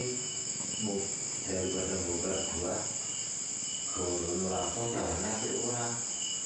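Crickets chirping: a steady high ringing with short chirps repeating about every half second. A low, indistinct voice is heard now and then beneath it.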